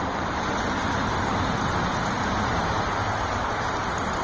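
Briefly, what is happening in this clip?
A steady, even rushing hiss.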